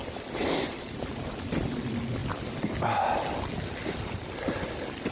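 Walking on a wet dirt road in rain: faint footsteps about every half second under a steady hiss of rain, with two heavy breaths close to the microphone, about half a second in and about two and a half seconds in.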